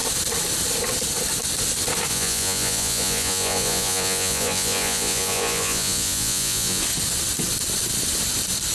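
Wood campfire burning: a steady crackling hiss with scattered sharp pops.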